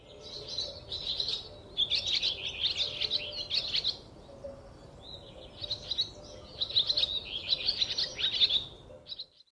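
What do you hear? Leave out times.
Birds chirping in bursts of rapid, high calls.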